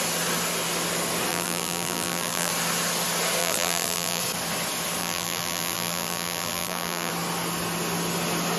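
Sun Joe SPX3000 electric pressure washer running, its wand spraying a steady hiss of water onto a car wheel and into the wheel well, over a steady motor hum. The spray starts sharply at the beginning.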